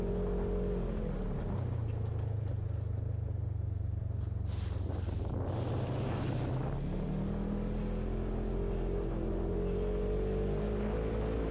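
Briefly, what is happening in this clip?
Polaris RZR side-by-side's engine running under way.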